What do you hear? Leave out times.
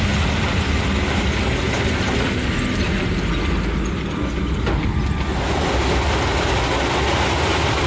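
Komatsu bulldozer's diesel engine running while the machine works.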